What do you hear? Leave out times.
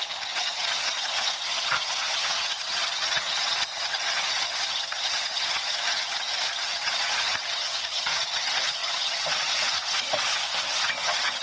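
Pork rib pieces and halved garlic bulbs sizzling in an enamelled cast-iron pot, a steady hiss with fine spattering crackles.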